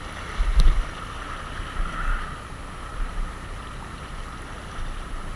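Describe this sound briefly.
River current flowing steadily over a rocky bed and swirling around wading legs, a faint, even rush of water. A few low thumps on the microphone.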